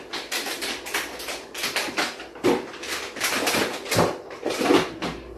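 Kitchen food-preparation handling noises at a counter: a quick, unbroken run of rustles, scrapes and small clicks, a little louder past the middle.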